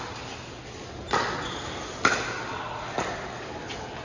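Pickleball rally: hard paddles striking the hollow plastic ball, three sharp hits about a second apart, the last one fainter, each ringing briefly in the large hall.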